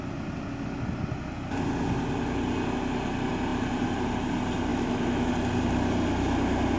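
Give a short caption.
Diesel engine of a JCB single-drum road roller running steadily as it drives closer, growing louder over the span.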